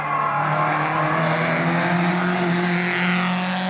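Race car engine under hard acceleration as the car climbs the hill toward the spectators, one loud, continuous engine note rising slowly in pitch.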